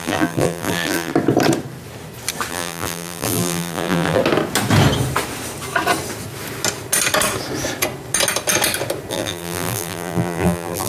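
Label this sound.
hand tools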